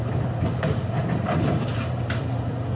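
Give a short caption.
Steady low room hum.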